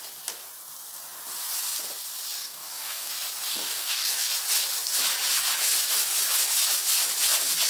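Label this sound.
scraping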